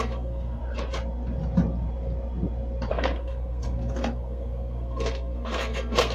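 Intermittent rustling and light clatter of blanched carrot pieces being handled and put into plastic freezer bags, in short irregular bursts that come thicker near the end.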